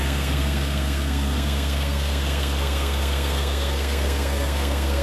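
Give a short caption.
Wheat thresher machine running steadily: a loud, constant low drone with mechanical noise on top.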